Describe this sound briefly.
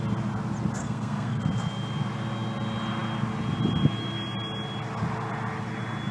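Electric motor and propeller of a distant FMS 1700 mm Corsair radio-control warbird climbing: a faint, steady high whine over a low hum.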